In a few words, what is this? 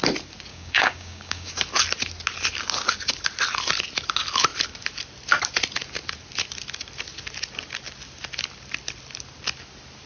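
slime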